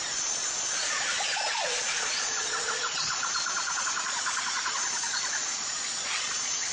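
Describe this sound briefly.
Outdoor nature ambience.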